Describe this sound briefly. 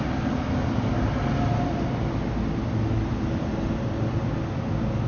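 Steady road-traffic noise: engine hum and tyre noise as an ambulance drives through an intersection and away.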